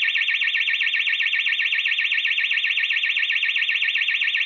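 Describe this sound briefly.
Pyronix Deltabell Plus external alarm bell box sounding its siren.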